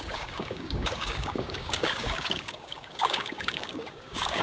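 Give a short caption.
Irregular splashing of a hooked European sea bass thrashing at the surface beside the boat.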